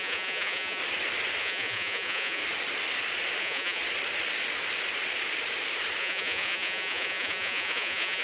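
G-scale LGB model tank cars rolling past on the track: a steady, even hiss of wheels running on the rails.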